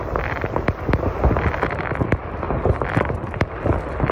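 Firecrackers going off: an irregular string of sharp cracks over a continuous crackle.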